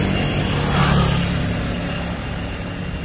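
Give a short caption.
Road traffic: vehicles passing one after another, each swelling and fading.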